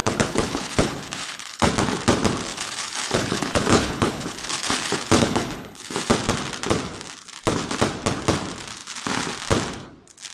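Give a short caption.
Fireworks going off in a dense barrage: many sharp bangs and pops in quick succession with crackling in between.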